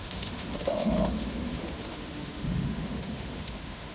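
Heavy rain falling steadily, with many close drops pattering near the microphone. Two low rumbling swells rise over it, the louder about a second in and another near three seconds.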